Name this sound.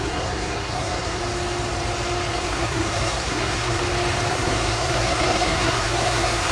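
freight train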